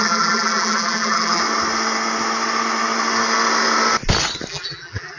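Astron BL-153 blender motor running steadily on its lowest (whip) speed. About four seconds in it stops abruptly with a loud clatter, followed by a few faint knocks.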